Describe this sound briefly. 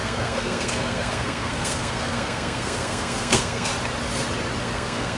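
Steady rushing noise and low hum of a food stall kitchen's ventilation and machinery, with a few light clinks of metal utensils and pots.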